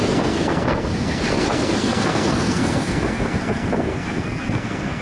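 Freight train wagons rolling past close by, wheels clattering over the rails, with wind rumbling on the microphone.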